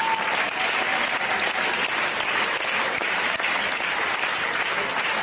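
Audience applauding steadily: dense, even clapping from a large crowd in a hall.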